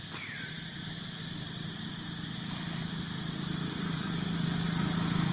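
A low motor hum that grows steadily louder, over a steady high-pitched drone, with one short descending whistle about half a second in.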